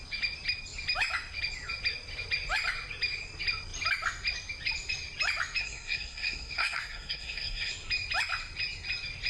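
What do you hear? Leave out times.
Tropical forest ambience.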